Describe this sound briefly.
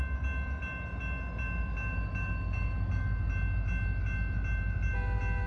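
BNSF EMD SD40-2 diesel locomotive blowing its air horn in the grade-crossing pattern: long, long, short, long. Under the horn is a steady ringing from the crossing signal.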